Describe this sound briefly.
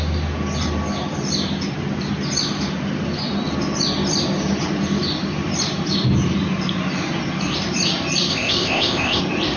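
Birds chirping in quick runs of short, high calls, over the faint rubbing and pressing of hands kneading stiff sorghum-flour dough on a stone counter.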